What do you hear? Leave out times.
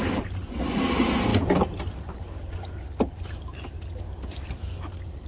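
Plastic kayak being pushed off from a marshy bank into the water.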